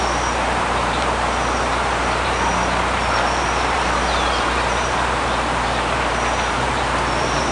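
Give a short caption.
Outdoor nature ambience.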